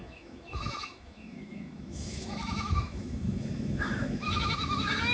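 Indian ringneck parrot giving several short, bleat-like calls, spaced out at first and coming closer together toward the end.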